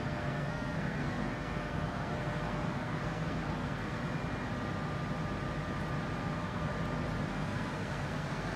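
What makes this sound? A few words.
machinery hum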